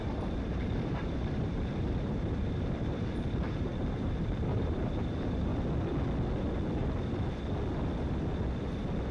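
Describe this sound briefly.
Steady onboard din of a Ninja kart racing on a wet track: its engine at speed mixed with wind on the microphone and tyre spray, with a thin steady high whine over it and a few scattered clicks.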